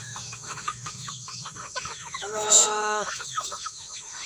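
Chickens clucking in short calls, with one long held call a little after two seconds in that is the loudest sound.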